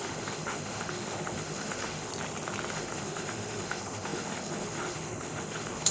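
Minced-meat kababs frying in hot oil in a pan: a steady sizzle and crackle of bubbling oil. A single sharp click comes near the end.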